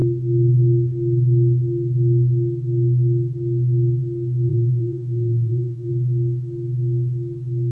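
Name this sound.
gong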